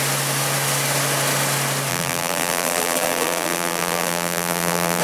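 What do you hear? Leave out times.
Scag Giant-Vac truck loader's 35 hp Briggs & Stratton Vanguard V-twin engine running steadily at half throttle, under the rush of air through its 25-inch impeller and intake hose.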